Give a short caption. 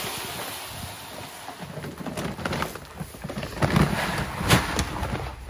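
A cat rubbing and nosing against the camera: fur and body brushing and bumping right on the microphone.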